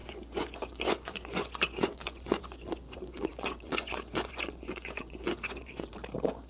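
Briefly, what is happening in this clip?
Close-miked chewing and biting of cheesy pizza: wet mouth sounds with many sharp clicks.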